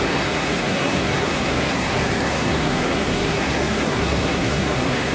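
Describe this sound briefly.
Steady factory noise of running machinery and ventilation: an even rush with a few faint steady tones, including a high whine.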